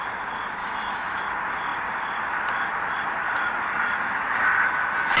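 A single sharp crack about five seconds in as the full-count pitch reaches home plate, a baseball striking at the plate, over a steady outdoor hiss.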